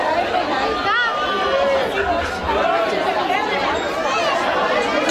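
Many people talking at once in a crowded hall, their voices overlapping into a steady babble.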